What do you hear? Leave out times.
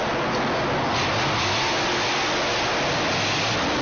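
Monster truck engine running loud and steady in a stadium, heard from the stands as a dense, even wash of noise with a low engine drone underneath.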